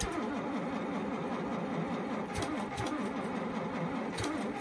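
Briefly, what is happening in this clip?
International 656 tractor's gasoline six-cylinder engine being cranked by its starter in deep cold on choke.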